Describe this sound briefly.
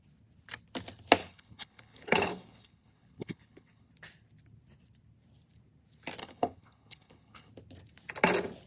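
Tape being pulled off the roll and torn into small pieces, with rustling as it is pressed over the ports of a circuit board and the wires are handled.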